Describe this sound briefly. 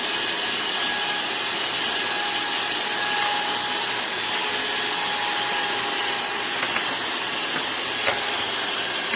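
Electric hair clippers running steadily with a constant buzz, with a few light clicks along the way.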